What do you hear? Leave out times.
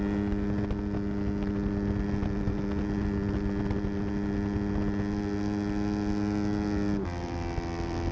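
Yamaha R3's 321 cc parallel-twin engine running hard.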